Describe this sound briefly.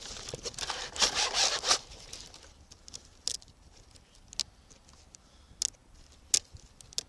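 Fishing tackle being handled up close.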